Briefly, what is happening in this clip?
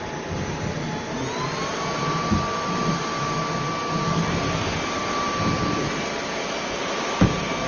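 Cordless stick vacuum cleaner with a motorised floor head running over a wooden floor.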